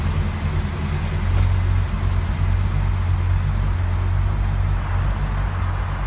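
A classic Corvette Sting Ray convertible's V8 engine running with a deep, steady rumble as the car reverses slowly down the driveway, swelling briefly about one and a half seconds in.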